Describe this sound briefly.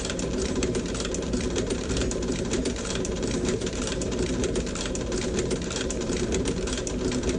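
Motor-driven wire stitcher head running continuously, driving wire staples into a paper strip in a rapid, even run of strokes over a steady motor hum. The freshly adjusted wire feed is stitching cleanly, without dropping or jamming a staple.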